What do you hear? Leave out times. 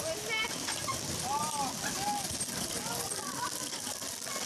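Children's voices and short calls at an outdoor play area, over a steady high hiss. Pedal tricycles and a pedal go-kart are rolling across sandy gravel.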